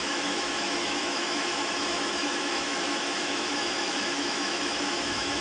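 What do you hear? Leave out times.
Arno stand mixer's motor running steadily, its wire whisk beating chilled cream in a stainless steel bowl.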